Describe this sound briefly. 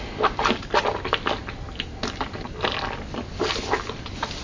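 Mouth sounds of a person tasting whisky: irregular wet clicks and smacks of tongue and lips as the spirit is held and worked in the mouth.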